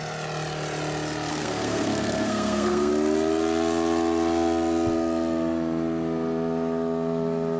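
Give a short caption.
Engine of a large radio-controlled Piper Cub model, a Titan ZG 80B 80cc petrol two-stroke, droning steadily in flight.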